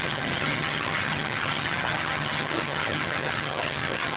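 Steady, even outdoor background hiss, with faint low murmurs like distant voices near the start and about two seconds in.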